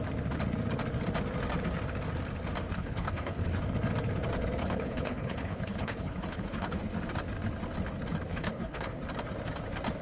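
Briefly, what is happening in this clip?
Motor cruiser's engines running at speed with a steady drone.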